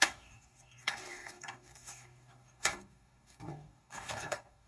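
Sharp metallic knocks and clinks as tools and wood are handled on a bandsaw's metal table: three crisp knocks in the first three seconds, then softer clattering.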